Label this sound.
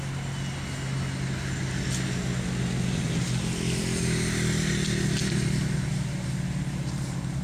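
vehicle engine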